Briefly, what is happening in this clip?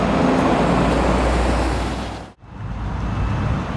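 City bus running in street traffic.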